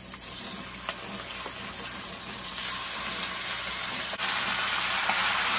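Raw chicken wings sizzling as they are dropped into hot oil in a sauté pan, the frying hiss growing louder as more pieces go in, with a few faint ticks.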